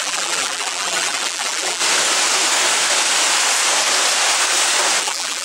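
Steady rain falling in a thunderstorm, an even hiss with no thunder, and one brief click near the end.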